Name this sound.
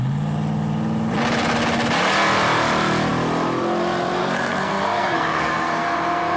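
truck engine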